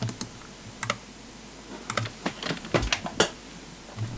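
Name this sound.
keyboard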